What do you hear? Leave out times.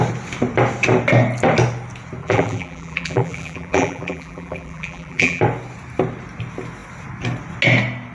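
Wooden rolling pin rolling dough thin on a hard board.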